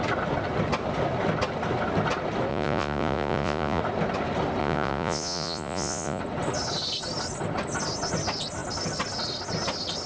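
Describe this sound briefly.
Vintage steam engine running, a steady mechanical clatter with fine rapid ticking.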